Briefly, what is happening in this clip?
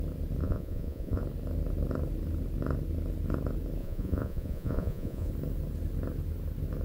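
A tabby cat purring steadily while being stroked, eyes closed and dozing off.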